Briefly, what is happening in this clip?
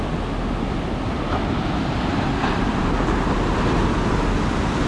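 Ocean surf breaking and washing ashore, with wind rumbling on the microphone.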